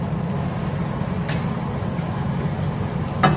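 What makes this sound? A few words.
motor hum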